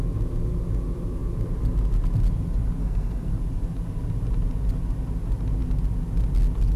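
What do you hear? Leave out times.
Steady low rumble of a car's engine and tyres heard from inside the cabin while driving.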